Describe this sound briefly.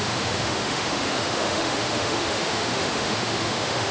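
Steady rushing wash of swimming-pool water churned by several swimmers.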